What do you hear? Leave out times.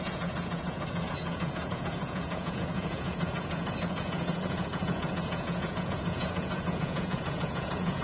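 Dasmesh 912 combine harvester running steadily under load while cutting and threshing rice: a continuous diesel engine drone mixed with the clatter of the machinery and a steady high-pitched whine.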